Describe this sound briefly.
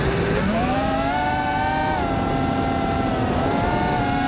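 FPV quadcopter's brushless motors and propellers whining, the pitch rising and falling with the throttle.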